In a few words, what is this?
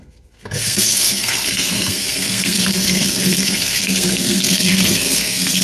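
faucet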